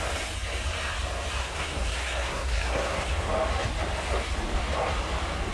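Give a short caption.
High-pressure washer lance spraying water against a truck's tyre and chassis underside: a loud, steady hiss of the jet.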